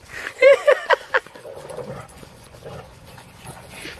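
Great Dane puppy giving about four quick, sharp play barks in a row just under a second in.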